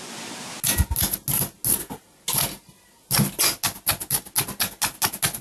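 A run of sharp, irregular clicks, several a second, starting about a second in.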